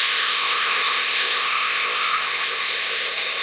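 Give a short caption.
Sliced onions sizzling steadily in hot oil in a pressure cooker pan as they are stirred, frying to brown.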